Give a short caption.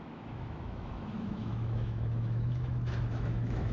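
A road vehicle's engine going by.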